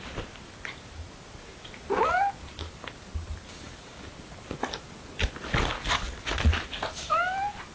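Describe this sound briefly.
Kittens mewing.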